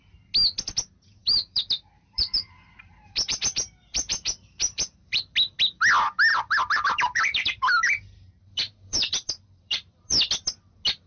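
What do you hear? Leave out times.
White-rumped shama (murai batu) singing: runs of sharp clicking chips broken by bursts of quick whistled phrases and rapid trills, several times over.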